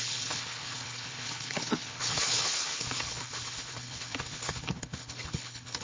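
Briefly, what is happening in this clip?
A silicone spatula scraping and tapping through dry flour in a nonstick pan, in scattered small clicks.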